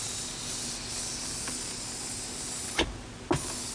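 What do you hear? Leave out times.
Small squeegee scraping over a tempered glass screen protector on a car touchscreen, pressing it down to push out air bubbles: strokes of thin, hissy scraping.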